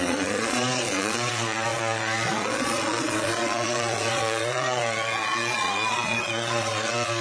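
Dirt-bike motorcycle engines running and revving, the pitch rising and falling again and again over a steady low drone.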